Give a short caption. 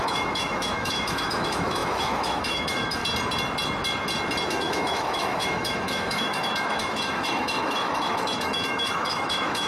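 A railway train running.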